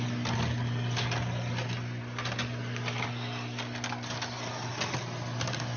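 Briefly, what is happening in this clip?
Lionel prewar 616 Flying Yankee O gauge tinplate train running on three-rail track: a steady electric hum with a constant stream of clicks and rattles from the wheels and sliding pickup shoes on the rails.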